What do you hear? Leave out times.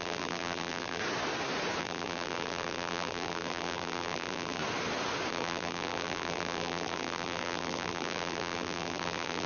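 Steady rush of fast-flowing creek water cascading over rocks, an even, unbroken noise.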